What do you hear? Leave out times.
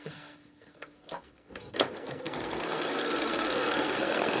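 Bernina B 450 computerized sewing machine stitching a seam.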